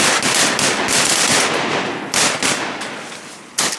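Several shotguns firing a rapid volley at flying ducks: shots come thick and overlapping for about the first two seconds, then a few scattered follow-up shots, spread out near the end.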